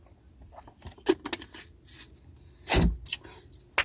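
A few small clicks and knocks of handling, then a single sharp hand clap about four seconds in.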